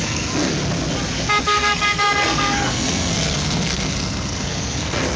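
Harley-Davidson V-twin motorcycles rumbling past at parade pace, with a horn tooting in a quick series of short blasts about one and a half seconds in.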